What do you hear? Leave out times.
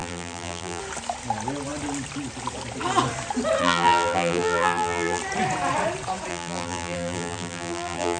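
Water trickling and dripping down a rock face from a waterfall running very low.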